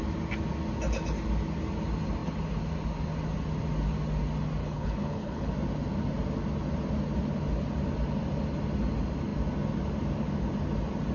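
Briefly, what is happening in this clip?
Cabin noise of a Boeing 737-800 taxiing, its CFM56-7B engines running at low thrust.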